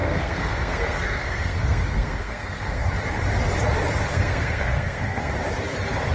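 Intermodal container freight train's wagons running past close by, their wheels on the rails making a steady rumble with a higher hiss.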